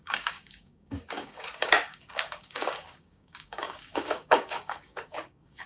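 Footsteps crunching and scraping over broken glass and rubble, an irregular run of sharp crunches.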